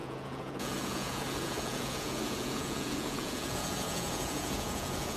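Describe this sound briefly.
Steady aircraft noise.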